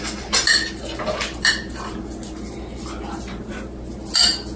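Knife clinking against a plate while cutting a chocolate bar into pieces: three sharp clinks, about half a second in, at about a second and a half, and the loudest near the end.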